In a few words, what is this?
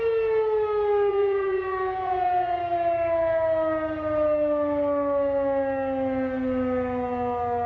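civil defense siren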